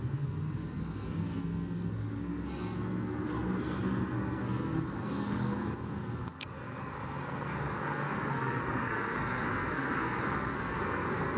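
Road traffic on a freeway: engines humming and tyres rushing as vehicles go by, getting louder about halfway through.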